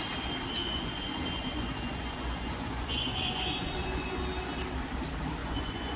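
Steady background noise with a constant low hum, under a few faint soft clicks of eating by hand: fingers mixing rice on a plate and chewing.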